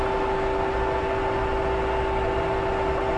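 Steady hum and hiss from the electrical cabinet of a powered-on Doosan CNC lathe, with two constant tones, one low and one higher, over cooling-fan noise. The machine is left running during the turret servo battery change.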